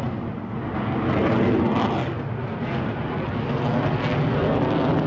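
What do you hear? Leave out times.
Sukhoi twin-engine fighter jets flying overhead.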